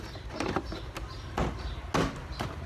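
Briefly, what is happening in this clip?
Handling noise from a cordless power-tool kit: irregular clicks and knocks of plastic tool parts, a charger and cords being moved about in a plastic carry case, over a steady low hum.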